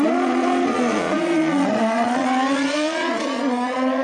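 Kawasaki Z1 drag bike's 1197cc air-cooled inline-four launching off the line and accelerating hard. Its pitch climbs, drops back at upshifts about two seconds and three and a half seconds in, and climbs again.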